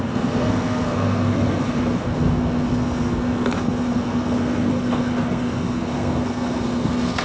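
Steady running noise of a car moving slowly, with a steady low hum throughout. Two short clicks, one about halfway through and one near the end.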